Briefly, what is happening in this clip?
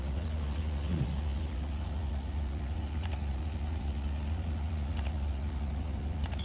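Steady engine running with a low drone, probably driving the pump, over water gushing from a pipe and splashing into a pit of waste paper.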